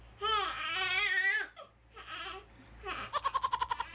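Newborn baby crying: one long wail, then a shorter cry. Near the end comes a fast stuttering run of sharp pulses, about as loud as the wail.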